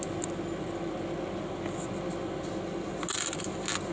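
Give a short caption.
Plastic lego-compatible building bricks clicking and tapping as they are handled and pressed together. About a dozen sharp clicks are scattered through.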